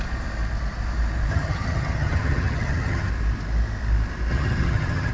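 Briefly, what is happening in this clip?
Land Rover Defender driving slowly over a rough off-road track, heard from inside the cab: a steady low engine and drivetrain rumble with a few light rattles.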